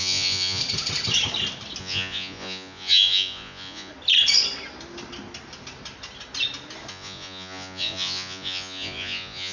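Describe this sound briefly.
Lovebirds calling.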